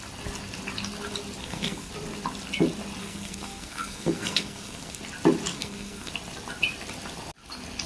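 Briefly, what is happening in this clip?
Spatula stirring thick jaggery syrup with lentils in a non-stick pan: repeated soft sloshing and scraping strokes as the pradhaman simmers and thickens.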